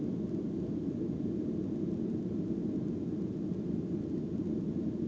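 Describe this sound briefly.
Boeing 737 airliner heard from inside the cabin.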